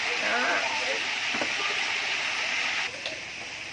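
Chicken wings frying in hot oil in a pan on a gas stove, a steady sizzling hiss that drops away about three seconds in.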